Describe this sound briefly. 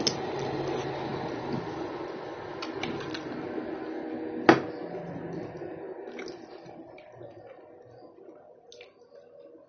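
Close, wet chewing and mouth sounds of someone eating meat-stuffed bell peppers, with a few sharp clicks.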